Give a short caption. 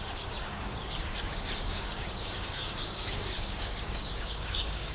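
Many small birds chirping together in the trees, a dense unbroken chatter of short high notes, over a low rumble of wind or handling noise.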